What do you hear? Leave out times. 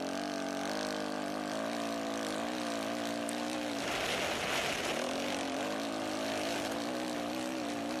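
Off-road motorcycle engine being ridden hard, the revs rising and falling over and over with the throttle, over a constant rush of noise.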